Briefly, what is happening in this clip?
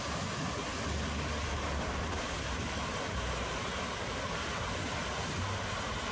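Otogataki waterfall on the Abukuma River, a wide cascade of white water rushing steadily.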